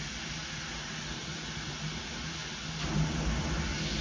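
GTT glassblowing torch flame hissing steadily. About three seconds in it grows louder and fuller as the foot pedal opens up the propane and oxygen of the outer fire.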